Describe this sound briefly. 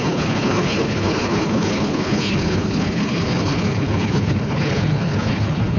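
Airbus A320-family twin-jet airliner climbing out after takeoff: a loud jet roar with a whining tone that slowly falls in pitch as it passes over and away, the low rumble swelling.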